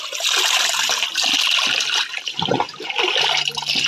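Water jet rushing and splashing against the muddy axle and chassis of a JCB backhoe loader, a steady hiss of spray on metal, with a dull knock nearly three seconds in.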